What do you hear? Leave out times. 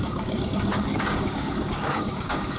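Small compact loader's engine idling steadily, with a few sharp metal clanks.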